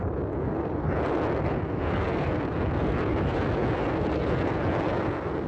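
Wind rushing over the microphone from an open window of a moving car, with the car's road noise underneath; a loud, steady rush.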